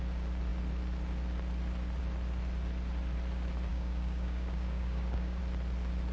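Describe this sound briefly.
Steady hiss with a low, even hum: the background noise of an old film soundtrack, with nothing else in it.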